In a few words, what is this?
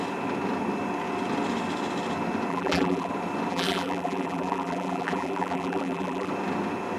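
drill press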